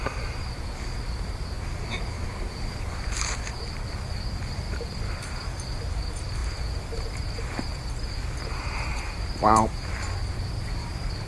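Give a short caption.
Crickets trilling steadily in one continuous high-pitched tone, over a low outdoor hum.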